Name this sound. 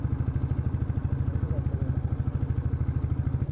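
motorcycle engine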